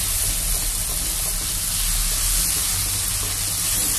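Onion and ginger-garlic paste sizzling steadily as it fries in oil in a wok, while it is stirred with a silicone spatula.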